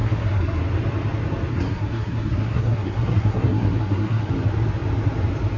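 Steady low hum and rumble of a passenger lift car running between floors, with its cabin fan going.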